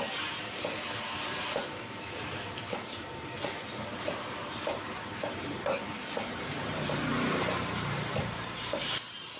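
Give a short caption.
Cleaver chopping spring onions on a thick round wooden chopping block.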